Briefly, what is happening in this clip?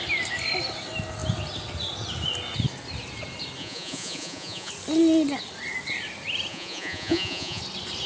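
Small birds chirping on and off, with chickens clucking now and then.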